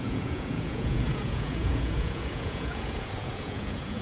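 Motor scooter ride: a low, uneven rumble of engine and wind noise from riding along the road among other scooters.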